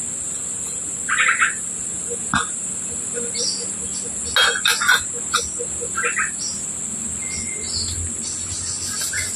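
Steady high-pitched insect drone from the tropical forest, with a few sharp clicks and clatters of camp cookware being handled: one loud click about two seconds in, and a quick cluster of them near five seconds.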